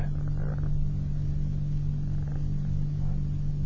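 Steady low electrical hum with faint room noise, the speaker silent.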